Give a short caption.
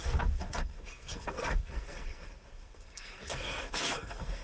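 Scattered knocks, clicks and rustling as the welder's control box and its wiring are handled and fitted into a vehicle dashboard, with a few louder knocks.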